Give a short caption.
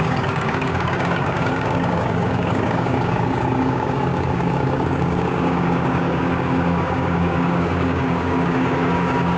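A motorcycle engine idling steadily.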